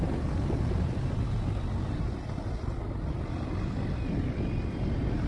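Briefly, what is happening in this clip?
Motorcycle on the move, heard as a steady rumble of engine, tyre and wind noise with no changes in pitch.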